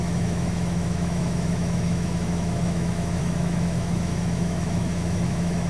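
A boat's engine running steadily, heard from on board as a constant low hum.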